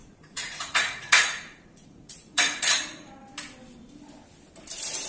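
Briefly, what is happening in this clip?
Kitchen containers and utensils clinking and clattering as they are picked up and set down on a counter.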